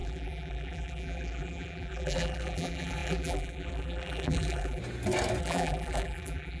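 A red-eared slider's shell and claws knocking and scraping on a plastic egg-crate basking grid as it crawls: one sharp click about four and a half seconds in, then two short clattering scrapes, over a low steady hum.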